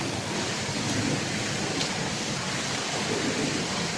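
Steady hiss of running, splashing pool water, with one faint click about two seconds in.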